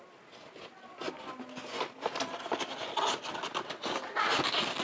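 Cardboard box and white foam packing pieces rubbing and scraping as hands work a boxed impulse plastic sealer loose, in a run of short, uneven rustles that start about a second in and get louder toward the end.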